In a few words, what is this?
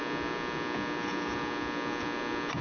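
electrical hum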